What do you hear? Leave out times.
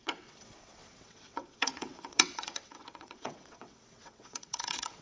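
Scattered light clicks, taps and scrapes of hand tools on the metal mounting hardware of a GPS unit.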